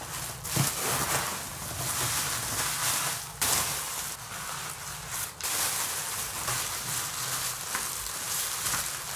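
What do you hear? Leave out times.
Packaging being handled: a foam packing sheet and plastic zip bags rustling and crinkling, with light knocks.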